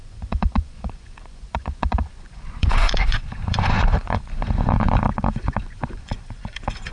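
A hooked small shark splashing and thrashing at the surface beside a plastic fishing kayak, with sudden bursts of splashing about three and five seconds in. Sharp clicks and knocks of gear on the hull come between them.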